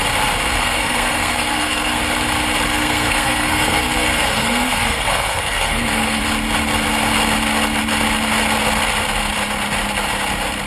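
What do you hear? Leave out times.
BMW motorcycle engine running while riding, under heavy wind noise on the bike-mounted microphone.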